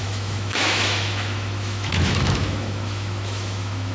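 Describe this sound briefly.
Badminton rally in a large hall: rackets striking the shuttlecock in quick succession, each hit a sharp crack with a short echo, mixed with thuds of players' shoes on the court. A steady low hum runs underneath.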